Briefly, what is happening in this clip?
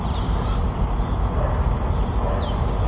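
Steady outdoor ambience.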